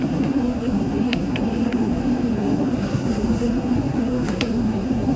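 Steady low room hum with a few faint, light clicks as the gold watch case is handled and set down on the bench mat.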